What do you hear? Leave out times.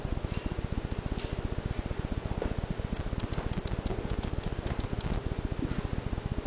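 Scattered light clicks and taps of a kitten and a Boston terrier at play, paws and claws on a mat, a wooden chair and a tile floor, over a steady low rumbling background noise.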